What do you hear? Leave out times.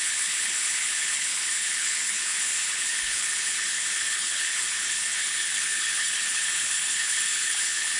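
Dyson Airwrap running steadily: a constant hiss of hot air with a thin high whine, blowing through a section of hair wrapped around its barrel.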